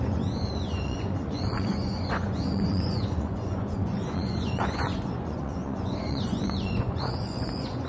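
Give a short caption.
A bird calling over and over.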